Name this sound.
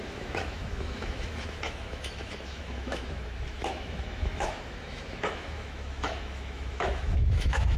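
footsteps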